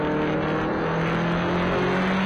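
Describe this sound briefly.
Race car engine heard from inside the cockpit, running hard under acceleration.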